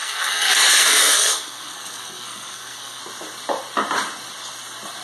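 Penne pasta poured from a bowl into a pot on the stove: a noisy pour lasting about a second and a half. A few light knocks follow about three and a half seconds in, as the plastic bowl is put down on the table.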